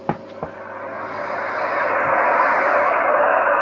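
Hiss of HF band noise from a Codan transceiver's speaker on the 20-metre band, between transmissions, after two short clicks. The hiss swells steadily over the seconds, as the receiver's gain recovers once the other station has stopped talking.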